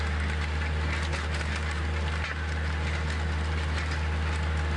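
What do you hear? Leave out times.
Avant 7-series compact loader's diesel engine running steadily under load while its chain trencher attachment cuts a trench, with a dense, continuous crackling and rattling of soil and debris against the digging chain.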